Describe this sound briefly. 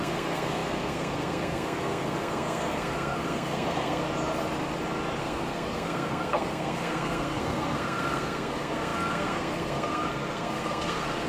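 Construction-site and street background noise.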